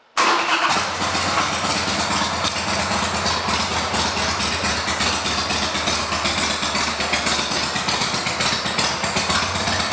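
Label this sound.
motorcycle engine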